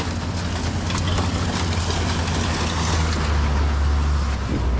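Motor vehicle engine running steadily with a low drone that grows louder near the end.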